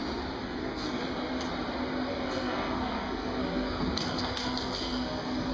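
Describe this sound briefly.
Berlin U-Bahn train pulling into an underground station and slowing.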